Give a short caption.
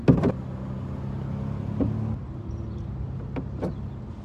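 Bags and a plastic tub being handled and set down in a pickup truck bed: scattered knocks and thumps.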